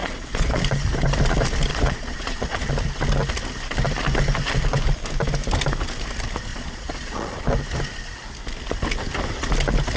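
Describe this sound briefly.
Devinci Spartan mountain bike descending rough dirt singletrack at speed: tyres on dirt and rocks, with a constant clatter of chain and frame knocks over the bumps and wind rumbling on the microphone.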